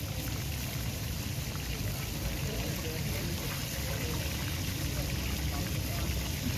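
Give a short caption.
Chicken leg pieces deep-frying in a wide, shallow pan of hot oil: a steady sizzle and bubbling.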